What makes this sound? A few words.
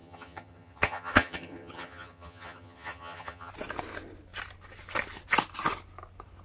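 cardboard box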